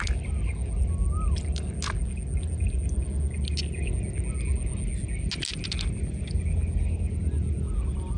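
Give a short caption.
Stones handled by hand in shallow river water.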